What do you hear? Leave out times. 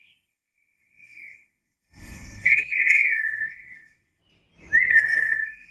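Black-capped lory calling.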